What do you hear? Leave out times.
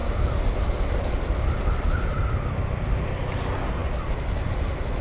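Honda Vario 150 scooter under way at street speed, its small single-cylinder engine running steadily beneath a heavy low rumble of wind buffeting the microphone.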